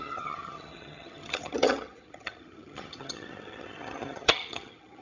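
Nespresso Vertuo capsule machine being loaded by hand: plastic clicks and knocks as an aluminium capsule is set in the brew head and the lid is closed and latched. The sharpest click comes near the end.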